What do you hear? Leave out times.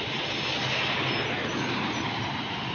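Sugar mill cane carrier, a steel slat conveyor loaded with sugarcane, running steadily and loudly, with a few gliding metallic squeals over the continuous machinery noise.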